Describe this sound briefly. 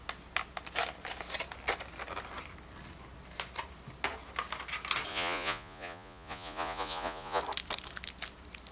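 Stiff clear plastic packaging trays crinkling and clicking as they are handled and lifted out of a cardboard box.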